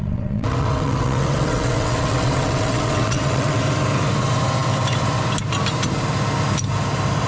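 Farm tractor engine idling steadily, the sound filling out suddenly just under half a second in, with two short sharp knocks near the end.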